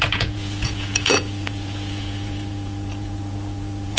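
Small metallic clicks and clinks from handling the Benjamin Fortitude air rifle's trigger during a trigger-pull weight measurement. A quick run of clicks at the start and a louder single click about a second in, with one small click near the end, over a faint steady hum.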